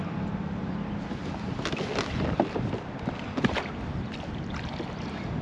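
Wind and water around a plastic fishing kayak, with a low hum that fades out after about a second and a half. Then a few knocks and thumps on the hull between about one and a half and three and a half seconds in, the loudest two about a second apart, as someone moves from standing to sitting in it.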